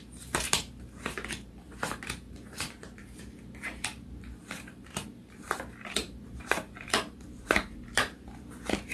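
Tarot cards being dealt one at a time onto a hard tabletop: a faint run of short, light card snaps and taps, about two a second.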